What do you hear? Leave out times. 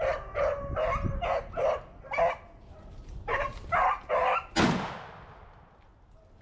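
A pack of beagles baying and yelping on a rabbit's trail.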